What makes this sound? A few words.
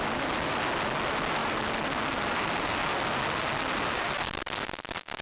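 car road noise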